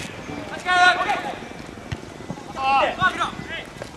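Young soccer players shouting high-pitched calls across the pitch, one about a second in and another near three seconds, with a few short knocks in between.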